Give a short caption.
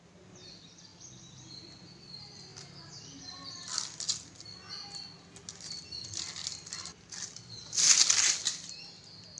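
A butter-paper sheet crinkling and rustling as a knife scores soft cashew dough into diamond pieces on it, in scattered bursts.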